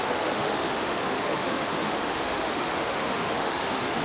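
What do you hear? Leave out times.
Steady rushing of flowing water, unbroken throughout.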